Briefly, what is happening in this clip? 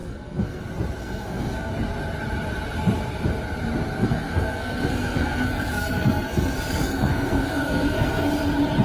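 A JR 209-series electric commuter train pulling out along the platform. Its traction motors whine with a slowly rising pitch, the wheels squeal, and the wheels clack over the rail joints.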